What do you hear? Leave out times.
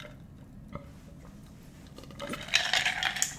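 A person drinking soda from a glass jar: quiet swallowing and liquid sounds.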